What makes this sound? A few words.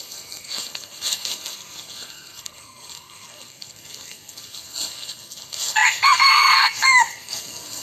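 rooster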